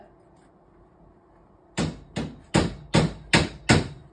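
Six quick, sharp knocks, evenly spaced at about two or three a second, as the greased boiler flue pipe is knocked home through the wall.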